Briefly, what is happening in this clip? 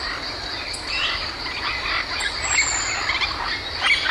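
Wild birds chirping and calling, faint, with quick trills and short falling whistles, over a steady high-pitched whine.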